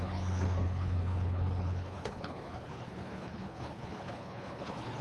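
Cement mixer truck's diesel engine running, a steady low hum with mechanical noise; the hum drops in level about two seconds in, and there is one sharp click just after.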